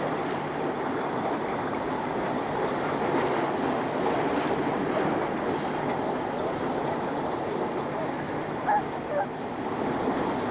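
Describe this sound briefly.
Motorboat engines running through rough inlet water mixed with the wash of waves and surf, a steady rumble throughout.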